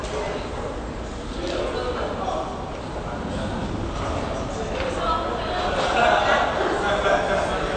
Goethe Institut students in Mitte
students in the courtyard of the Goethe Institut
Berlin, Germany